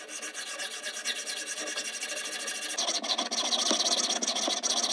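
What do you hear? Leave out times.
A hacksaw blade rasping through and along a thin strip of softwood, in several bouts of strokes.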